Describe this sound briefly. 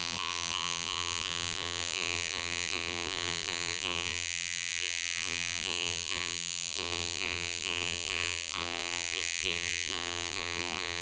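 Hammer striking a steel drift to drive a one-way bearing home into its seat.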